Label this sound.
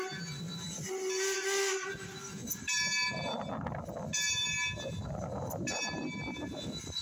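steam locomotive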